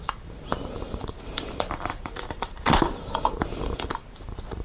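Peel-and-stick wallpaper crinkling and rustling as it is handled and folded by hand at an outlet cutout, scattered small crinkles and clicks with one louder crackle about three seconds in.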